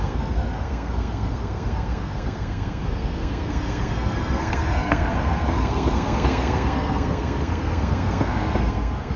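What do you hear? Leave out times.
Street traffic.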